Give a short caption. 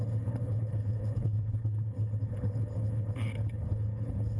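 Ride rumble from a bicycle's handlebar-mounted GoPro Hero 2 in its housing: a steady low hum with road and wind noise.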